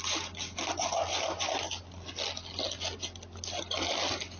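Scissors cutting through a plastic courier mailer bag, the plastic crinkling and snipping in irregular bursts.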